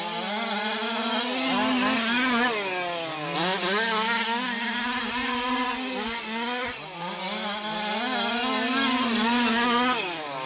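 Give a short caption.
Small two-stroke engines of two or more large-scale gas RC cars running laps together, each engine's pitch rising and falling over and over as the throttle opens and closes.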